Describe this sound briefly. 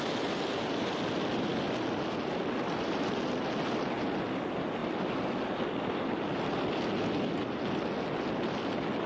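Steady wind buffeting the microphone, with the wash of choppy water beneath it.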